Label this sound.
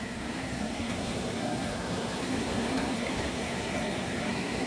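car engine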